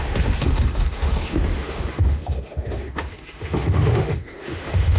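A fox and a puppy scuffling and playing on a tile floor: irregular soft thumps and shuffles with scattered clicks of paws.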